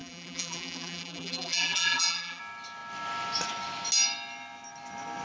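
Hanging brass bell rung by tugging its clapper rope: three strikes, two close together about two seconds in and a third about two seconds later, each leaving a long, slowly fading ring.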